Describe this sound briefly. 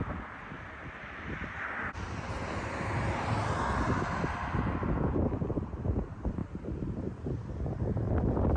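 Road traffic passing in wind. After a sudden jump in level, a city transit bus is heard pulling away as from inside.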